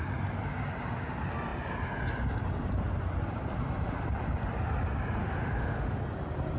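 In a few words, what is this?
traffic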